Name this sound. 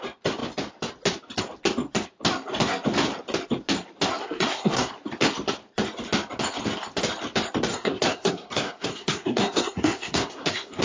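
impacts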